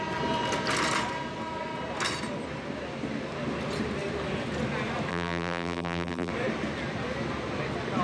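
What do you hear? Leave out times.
Express train coaches rumbling past on the rails.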